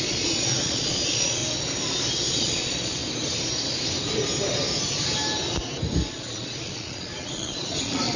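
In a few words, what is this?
bakery oven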